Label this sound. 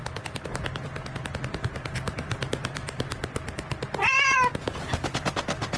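cat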